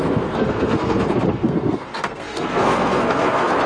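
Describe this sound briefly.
All-electric Nikola NZT UTV driving fast over dirt and gravel.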